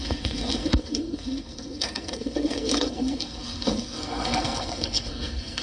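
Domestic pigeons cooing softly, with one sharp knock about a second in.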